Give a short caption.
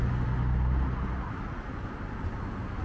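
Street traffic: a steady low rumble of car engines.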